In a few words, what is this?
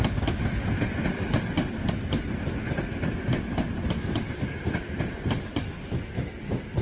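train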